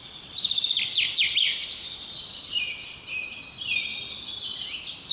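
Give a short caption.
Birdsong.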